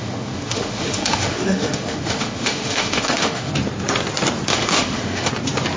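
Papers being handled at a podium microphone: a run of irregular light clicks and rustles, the loudest about four and a half seconds in, over faint murmuring voices.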